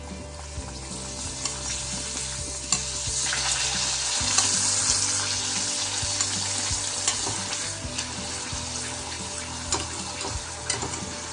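Appalam (papad) sizzling as it fries in hot oil in a stainless steel pan; the sizzle grows louder about three seconds in and then eases off. Metal tongs click lightly against the pan a few times.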